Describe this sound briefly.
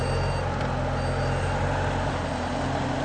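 Bobcat A300 skid steer loader's diesel engine running as the machine drives and manoeuvres, its engine note rising and falling with throttle.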